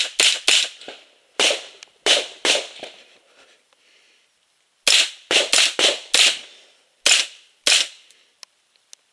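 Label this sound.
gunfire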